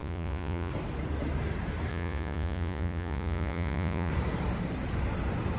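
Steady low rumble of vehicle engines and road traffic.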